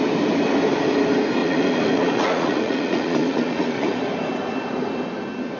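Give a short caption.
Freight train of empty flat wagons rolling past: a steady loud rumble of steel wheels on the rails with occasional sharp clicks over the rail joints.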